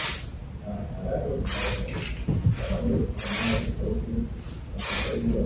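Aerosol hairspray can sprayed in four short hissing bursts, each about half a second long and spaced under two seconds apart, as it is misted over the hair.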